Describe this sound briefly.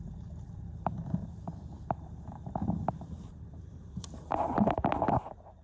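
Handling noise from cleaning a car's footwell carpet with a cloth: scattered sharp clicks and knocks over a low steady hum.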